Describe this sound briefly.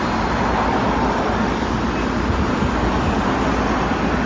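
Steady background traffic noise: an even hum of road vehicles with no single engine standing out, and a few faint clicks.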